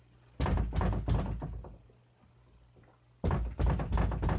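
Phone being handled close to its microphone: a dense run of knocks and rubbing in two bursts, starting about half a second in and again about three and a half seconds in.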